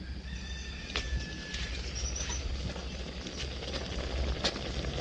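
Firewood cooking fire under a pot, with scattered faint crackles and clicks over a steady low rumble.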